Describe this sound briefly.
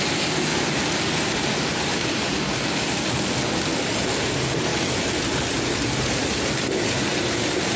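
Märklin H0 model steam locomotive and wagons running on the track: a steady motor hum and wheel rumble, with one sharp click late on.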